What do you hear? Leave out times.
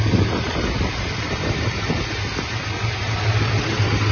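1969 Plymouth Road Runner's 383 V8 idling steadily.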